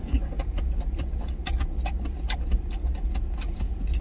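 A person eating from a stainless steel lunch container: sipping and chewing, with many sharp, irregular clicks, over a steady low rumble.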